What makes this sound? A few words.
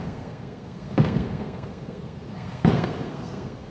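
fireworks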